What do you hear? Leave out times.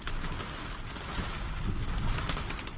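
Hard rain mixed with small hail drumming on a car's roof and windshield, heard from inside the car, a steady hiss peppered with many sharp ticks of stones striking.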